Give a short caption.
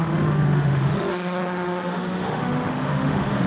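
V8 engines of American Cup stock cars circling a short oval at a slow pace, their pitch rising and falling as they pass.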